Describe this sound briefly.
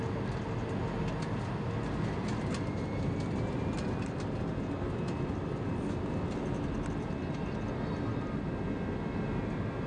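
Airbus A320 jet engines heard from inside the cabin during the takeoff roll.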